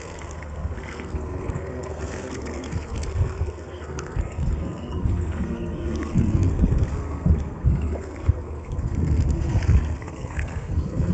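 Small waves lapping and trickling at the lake's edge, with wind buffeting the microphone in irregular low gusts.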